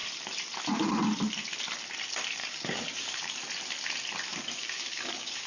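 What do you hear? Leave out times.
Chicken sizzling as it fries in hot oil in a deep metal pan.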